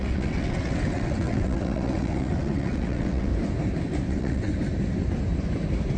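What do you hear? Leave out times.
A mixed freight train of tank cars, boxcars and covered hoppers rolling past: a steady rumble of steel wheels on the rails, with a few clicks over the rail joints.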